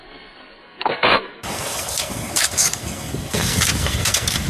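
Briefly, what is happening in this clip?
Skateboard wheels rolling on concrete.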